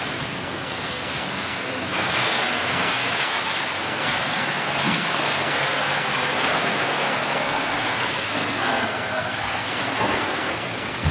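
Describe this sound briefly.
Steady rushing hiss of water spray running in a car wash bay.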